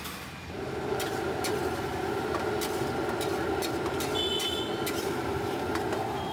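Mutton rogan josh gravy sizzling and bubbling in a steel pan on a stove, a steady rushing noise that comes up about half a second in. A steel spatula stirring it clicks and scrapes against the pan.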